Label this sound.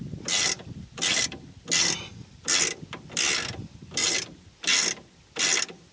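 ratchet wrench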